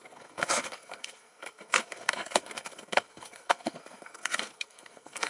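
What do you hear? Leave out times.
Packing tape on a cardboard box being slit and torn open with a small metal hand tool: scattered scrapes and crackles of tape and cardboard.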